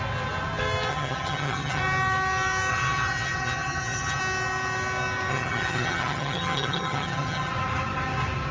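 A horn held on one steady pitch for about four seconds, starting about one and a half seconds in, over the dense rumble of a packed street of motorbikes and revellers, with shorter horn toots around it.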